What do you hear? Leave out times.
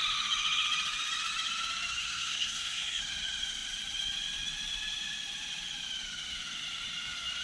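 High whine of a 1/10-scale electric RC race car's motor and drivetrain as it laps, the pitch gliding up and down with its speed through the corners.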